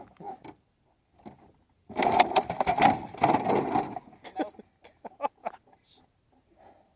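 A large catfish thrashing and knocking against a plastic cooler and the boat's metal hull as it is put in the cooler: a couple of seconds of rapid banging and rattling, then a few single knocks.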